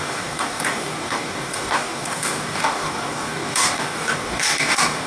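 Small screwdriver turning the battery-cover screw on a plastic toy RC transmitter: scattered faint ticks, with a few sharper plastic clicks about three and a half to four and a half seconds in.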